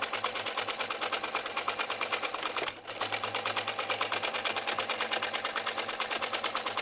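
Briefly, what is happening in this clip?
Steady, rapid mechanical clatter over a low hum, like a small machine running.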